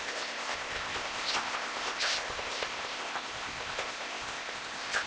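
Heavy rain falling steadily on a tent, with a few sharp taps of a kitchen knife on a wooden cutting board as an onion is sliced.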